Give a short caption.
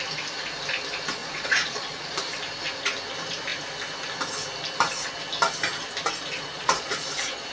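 Sliced onions frying in hot oil in an aluminium pressure cooker: a steady sizzle, with many clicks and scrapes from a metal slotted spoon tapping and stirring against the pot.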